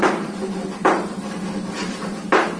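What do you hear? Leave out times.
Chalk writing on a chalkboard: about seven sharp, irregularly spaced taps as the chalk strikes the board, with faint scratching between them.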